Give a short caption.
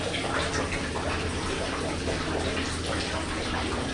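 Steady sound of running, splashing water with scattered drips and light clicks.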